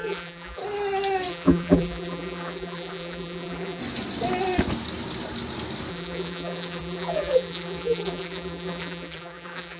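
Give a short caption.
Water spraying from a tub's handheld bath sprayer, a steady hiss. A few short high cries that rise and fall break through it now and then.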